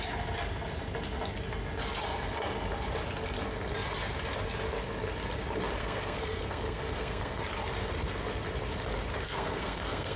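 Leftover-rice pakoda pieces deep-frying in hot oil: a steady, fairly faint sizzle with scattered sharp crackles and pops.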